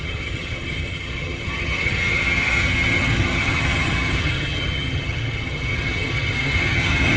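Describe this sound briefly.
Snowmobile engine running under way.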